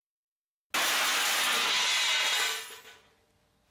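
A sudden, very loud crash that starts about a second in, holds for about two seconds and then dies away.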